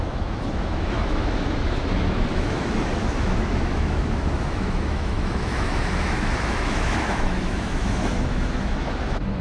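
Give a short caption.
Sea waves breaking and washing onto the shore, with wind buffeting the microphone.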